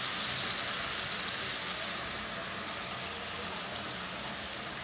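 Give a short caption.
Water poured into hot oil and sliced onions in a metal wok sizzles loudly, the hiss slowly dying down. Later a metal spatula stirs the pan.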